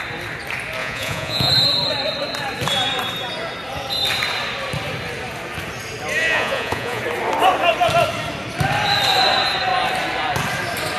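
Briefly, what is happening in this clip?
Indoor volleyball game in a gym hall: players calling out and spectators talking, thuds of the ball being hit and bouncing, and short high sneaker squeaks on the court floor, all echoing in the hall.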